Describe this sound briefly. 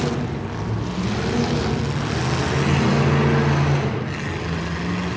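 Demolition derby cars' engines revving hard, the pitch rising and falling again and again.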